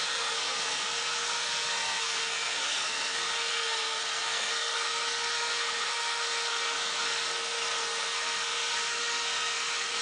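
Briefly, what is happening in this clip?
Die grinder running at a steady high-speed whine with a half-inch Saburrtooth tapered flame bit, burring into the wood of a bear carving to rough out an eye. The motor's whine holds one pitch throughout, over the hiss of the bit cutting wood.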